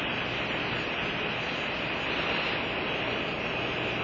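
Steady background hiss with no distinct sounds in it: room tone and recording noise.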